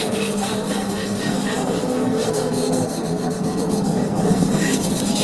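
Kitchen knife blade stroked back and forth on a wet #8000-grit Carborundum waterstone, polishing the edge: a faint, steady scraping of repeated strokes.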